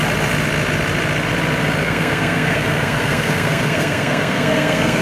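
Engine of a small farm vehicle hauling a load of rice sacks, running steadily at an even pitch as it drives along the field edge.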